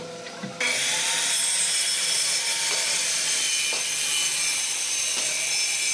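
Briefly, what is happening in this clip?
Makita circular saw cutting through a thick solid-hardwood slab.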